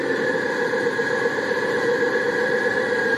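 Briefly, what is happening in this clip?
Komatsu articulated dump truck's diesel engine running steadily, with a steady high whine over the engine note.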